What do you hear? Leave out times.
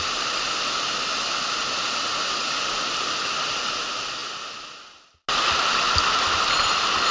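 Mountain stream water running over rocks in a steady rush.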